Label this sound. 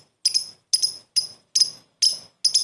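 lovebird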